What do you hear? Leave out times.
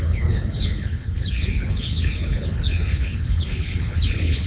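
Birds chirping and calling repeatedly over a steady high drone and a constant low rumble, in open countryside.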